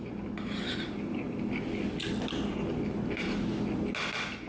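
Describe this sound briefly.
Metal spoon scraping and clinking against a plate as rice is scooped up, in a series of short, sharp scrapes, with faint chewing between them.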